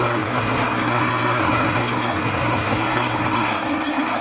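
Clausing metal lathe switched on, its motor and headstock gears running steadily as the chuck spins up. A steady hum drops out about three and a half seconds in, while the spindle and gears keep running a little quieter.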